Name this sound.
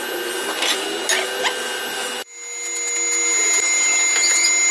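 furnace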